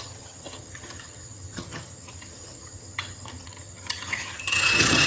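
Light scattered clicks and taps of a plastic crocodile toy being handled by a baby macaque. About four and a half seconds in, a louder rustling scuffle lasts about a second and ends in a sharp click.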